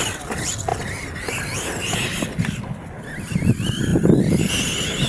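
Radio-controlled monster trucks driving on a dirt track: small motors and gears whining in rising and falling pitch with the throttle, tires scrabbling over the dirt, loudest about four seconds in.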